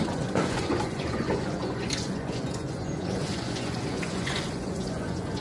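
Water poured from a pot over a seated man's head, splashing onto him and the wet concrete beneath, with a few sharper splashes.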